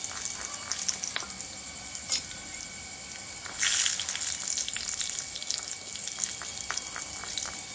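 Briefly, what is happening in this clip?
Tempering of mustard seeds and urad dal sizzling in hot oil in a clay pot.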